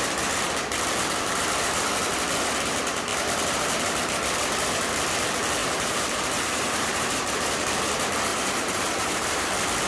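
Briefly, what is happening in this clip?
A long string of Chinese firecrackers going off, its rapid bangs running together into one unbroken crackle at an even, loud level.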